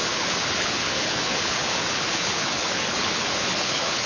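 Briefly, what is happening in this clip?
Small waterfall and rock cascade, water falling over boulders into a shallow pool: a steady, even rush of water.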